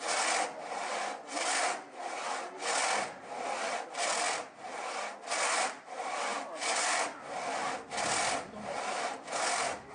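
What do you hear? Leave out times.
Two-man pit saw ripping lengthwise through a timber on trestles, worked up and down by a top and a bottom sawyer.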